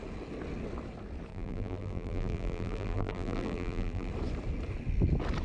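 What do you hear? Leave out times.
A 2021 Giant Trance X 29 3 mountain bike riding down a dirt trail: tyres rolling over dirt, the bike rattling and clattering, and wind on the microphone.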